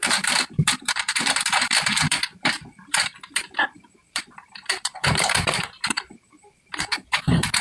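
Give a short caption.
Handling noise from cables and connectors being hooked up to a power amplifier.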